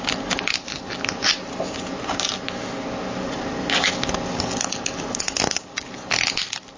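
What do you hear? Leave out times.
A small metal-tipped hand tool scraping inside a 3D-printed plastic connector, making a run of irregular scratches and sharp clicks as stray bits of plastic are cleared from the seat where the magnets rest.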